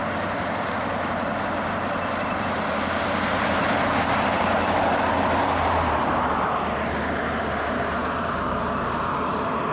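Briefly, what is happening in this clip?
Lexington Class C motorhome driving past on the highway.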